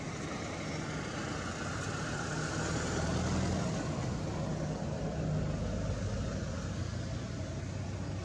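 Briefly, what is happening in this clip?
Steady outdoor background noise, like road traffic.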